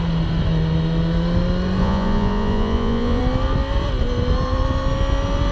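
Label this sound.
motorcycle engine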